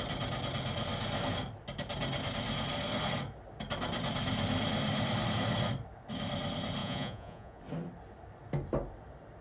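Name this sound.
wood lathe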